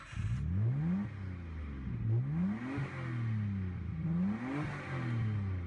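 Nismo S1-tuned RB26DETT twin-turbo straight-six in a BNR32 Skyline GT-R, breathing through a Nismo Weldina exhaust, revving up and easing back down three times, then settling to a steady lower speed near the end.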